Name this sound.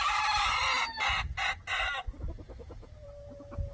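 rooster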